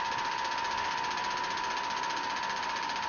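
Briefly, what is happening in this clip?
Home-movie film projector running steadily: a continuous mechanical clatter from the film transport with a constant high hum.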